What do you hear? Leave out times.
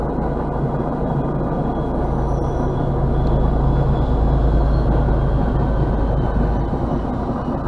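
MBTA commuter rail train passing over a grade crossing, heard from inside a car as a steady low rumble.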